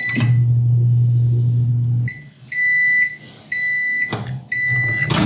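Toshiba ML2-EC10SA microwave air fryer oven: a short beep, then the oven running with a steady low hum for about two seconds. After that come three high beeps about a second apart, and a clunk near the end.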